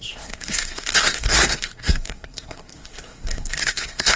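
Foil wrappers of trading card packs crinkling and tearing as gloved hands handle and open them, in irregular rustling bursts.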